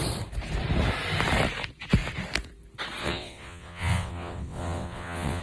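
Soft rustling and shuffling from a person moving about on an exercise mat, with a few sharp clicks near the middle and a soft thud a little later.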